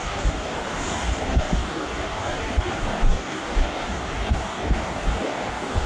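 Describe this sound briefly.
Shallow stream riffle flowing steadily over stones.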